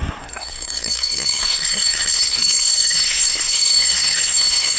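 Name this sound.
ringing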